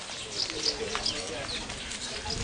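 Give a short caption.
Indistinct background chatter of several people talking.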